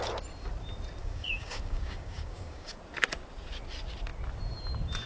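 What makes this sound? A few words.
handling noise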